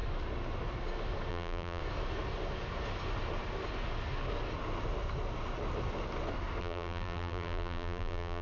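Wind buffeting the microphone while cycling: a steady, rumbling noise, heaviest in the low end.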